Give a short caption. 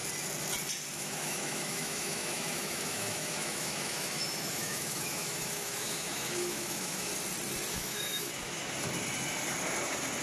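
Continuous workshop noise from arc welding of steel screw piles and the machinery around it: a steady, dense hiss.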